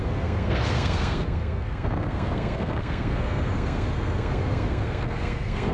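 Wind noise: airflow rushing over a helmet-mounted camera's microphone during a parachute descent under canopy, a steady low rumble with a louder, hissier gust about half a second in.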